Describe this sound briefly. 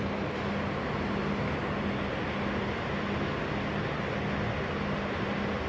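Large bus diesel engine idling, a steady low hum under a wash of engine noise.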